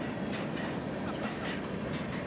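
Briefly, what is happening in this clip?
Freight train of covered hopper cars rolling past: a steady rumble of wheels on rail, with frequent irregular clacks from the wheels.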